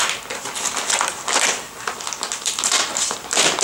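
Irregular crinkling and rustling of cloth and packaging being handled, in several bursts, loudest about one and a half seconds in and near the end.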